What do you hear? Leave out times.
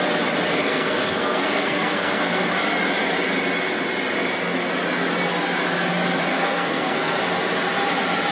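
Upright vacuum cleaner running steadily, a constant motor hum under an even rush of air.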